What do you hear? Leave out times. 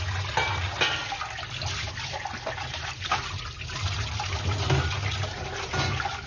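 Tap water running steadily while dog feeding bowls are washed in a sink, with a knock or clatter of the bowls now and then.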